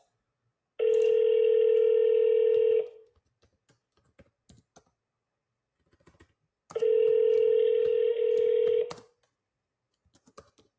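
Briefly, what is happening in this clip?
Outgoing-call ringback tone heard through a smartphone's speaker.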